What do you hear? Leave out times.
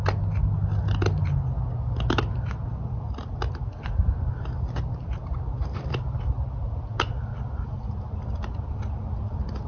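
Small steel carving blade of a folding whittling tool cutting notches into a stick of wood: short, irregular clicks and scrapes as each cut bites and chips out. A steady low hum runs underneath.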